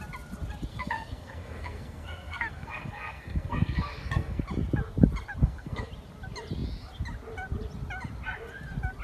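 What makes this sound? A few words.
fowl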